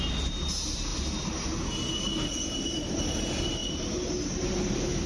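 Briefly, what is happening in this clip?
Steady outdoor street noise, road traffic with wind rumbling on the microphone.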